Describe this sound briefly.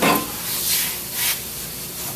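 Metal hand tools clattering on a work table as they are put down and handled.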